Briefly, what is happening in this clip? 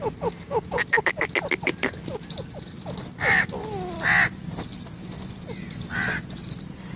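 Grey francolin calling.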